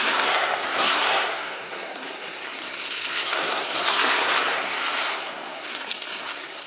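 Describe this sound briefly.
Sea waves washing over a pebble beach.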